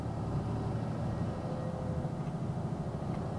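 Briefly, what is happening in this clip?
Box truck being driven slowly, heard from inside the cab: a steady low engine and road hum with no change in pitch.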